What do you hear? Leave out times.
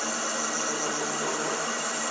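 Metal lathe running steadily while its cutting tool turns a V-groove into a steel pulley under coolant, a continuous machine hum with the noise of the cut.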